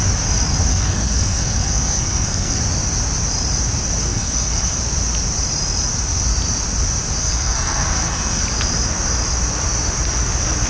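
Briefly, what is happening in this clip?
Crickets trilling steadily in a high, continuous chorus.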